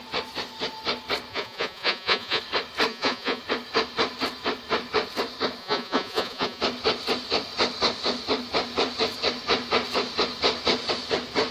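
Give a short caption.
BR Standard Class 4MT 4-6-0 steam locomotive, a two-cylinder engine, working a train under steam: a rapid, even chuffing from its exhaust that grows steadily louder as it approaches.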